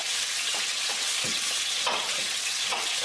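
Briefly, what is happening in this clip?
Ground beef and onions sizzling steadily in hot oil in a pan, with a knife cutting onions on a wooden cutting board.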